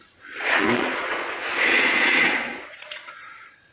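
A person breathing close to the microphone: a short breath about half a second in, then a longer, soft breath that fades out before the three-second mark.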